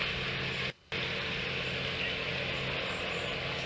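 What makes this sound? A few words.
hum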